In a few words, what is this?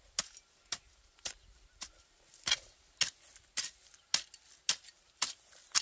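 hoe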